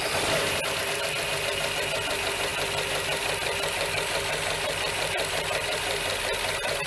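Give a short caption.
Carbureted replacement engine in a 1966 Lincoln Continental idling steadily, running again after sitting about two years.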